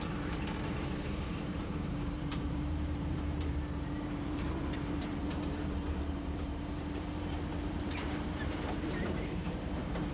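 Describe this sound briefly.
A 4x4 crawling slowly down a rocky trail: the engine runs at a steady low drone with a constant hum over it, and short knocks and creaks from tyres and suspension on rock come at irregular moments.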